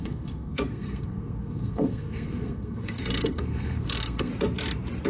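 Ratchet wrench clicking while running a drain plug back into a Harley-Davidson's oil pan: three single clicks spaced about a second apart, then from about halfway fast runs of pawl clicks as the handle is swung back and forth.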